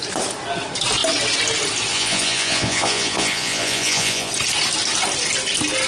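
Water running from a kitchen tap into a stainless-steel sink, with a few sharp clinks of a metal spoon against a stainless-steel bowl.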